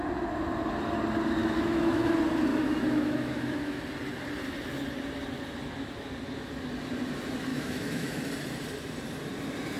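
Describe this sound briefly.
EP07 electric locomotive hauling a passenger train past on the rails.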